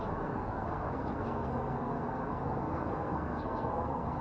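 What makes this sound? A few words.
street traffic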